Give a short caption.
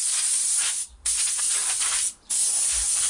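Compressed-air blow gun blowing sanding dust and loose rust off a cleaned metal go-kart frame.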